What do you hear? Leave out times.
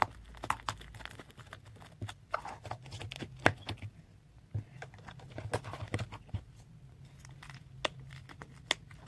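Slime being stretched, squeezed and pressed by hand, giving a run of irregular sharp crackles and pops over a faint low hum.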